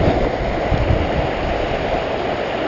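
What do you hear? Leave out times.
Steady rushing of a river, with wind buffeting the microphone in low rumbles.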